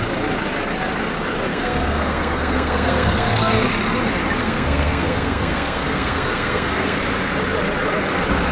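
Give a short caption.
Street traffic noise.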